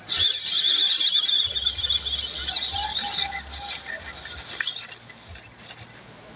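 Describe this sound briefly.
A 1/12-scale MN99s RC rock crawler's electric motor and gearbox whining in stop-start bursts as it wades through shallow water, with splashing and clinks of the tyres on stones.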